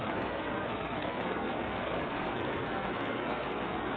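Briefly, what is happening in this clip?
Loud, steady rush of water with no change or breaks, from the flooding at the kitchen door.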